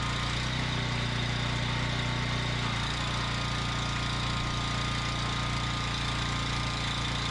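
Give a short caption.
Honda GX390 single-cylinder gas engine running steadily, driving a triplex plunger pressure-washer pump.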